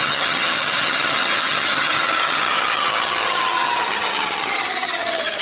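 Energica Ego electric motorcycle's motor and drivetrain whining, spun up unloaded to top speed (about 243 km/h on the dash). A high steady whine holds for about two seconds, then falls smoothly in pitch as the wheel winds down.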